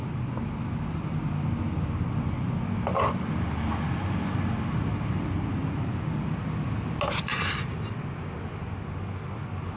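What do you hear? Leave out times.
Steady low background rumble, like distant traffic, with a few sharp clicks.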